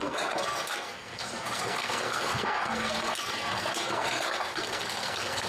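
Water running from a kitchen tap into a sink, with dishes and utensils clinking now and then as they are washed.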